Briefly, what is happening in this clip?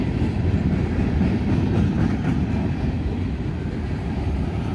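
Freight train cars (autoracks, a gondola and tank cars) rolling past at close range, with steady wheel-on-rail noise.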